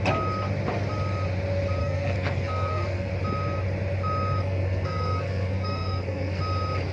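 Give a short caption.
A heavy-equipment diesel engine runs steadily under load while an excavator digs and loads soil into a dump truck. A warning alarm beeps at an even, unbroken pace throughout. A few sharp knocks come from the bucket and the dumped soil.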